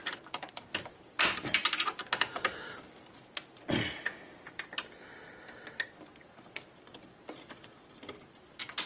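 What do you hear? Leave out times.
Irregular metallic clicks and scrapes of a steel pick and a screwdriver prying at a notched snap ring in the aluminium bore of an air-conditioning receiver-drier, trying to work the ring out of its groove.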